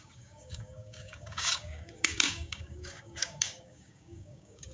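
About six sharp mechanical clicks and short hissy bursts from an airsoft Glock 18 pistol, spread over a couple of seconds in the middle.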